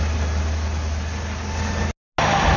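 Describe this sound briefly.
Heavy diesel engines of a truck-mounted concrete pump and a concrete mixer truck running steadily during pumping, a constant low hum.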